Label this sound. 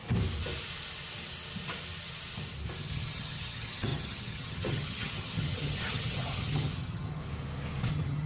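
air hiss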